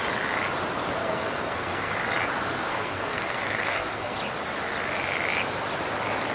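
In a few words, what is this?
animal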